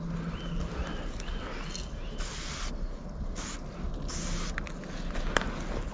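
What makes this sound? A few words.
spray can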